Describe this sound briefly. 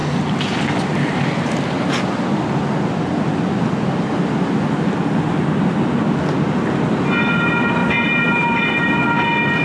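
Siemens U2A light rail train approaching and rolling through a street crossing.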